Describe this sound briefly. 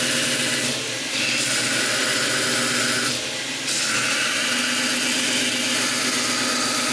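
Belt grinder running with a wooden axe-handle blank pressed against its abrasive belt, sanding the wood in several passes with short breaks where the pressure eases.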